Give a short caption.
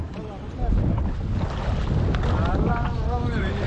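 Men's voices talking across an open fishing boat over a low rumble of wind on the microphone and the wash of sea water.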